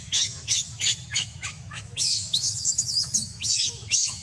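Newborn baby macaque screaming in short, high-pitched cries about three times a second, with one longer cry about halfway through, while its mother pulls it across the ground and leaves it lying there.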